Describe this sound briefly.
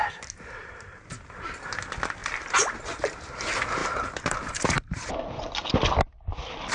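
Water sloshing and splashing in an ice-fishing hole as a hooked walleye is brought up into it and grabbed by hand, with irregular clicks and handling noise.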